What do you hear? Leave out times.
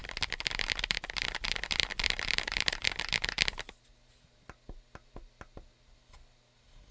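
Mechanical keyboard typing: an aluminum gasket-mount Mxrskey CK650 65% keyboard with Leobog Ice Soul tactile switches and Feker CSA PBT keycaps, typed on fast and continuously with two brief pauses.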